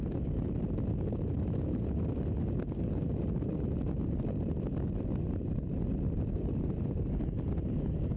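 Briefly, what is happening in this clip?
Loud, steady wind buffeting on the microphone in an open-top Mazda MX-5 at speed, mixed with its four-cylinder engine running.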